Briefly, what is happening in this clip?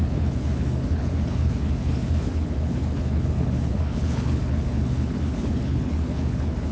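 A ferry's engine running with a steady low drone, with wind on the microphone.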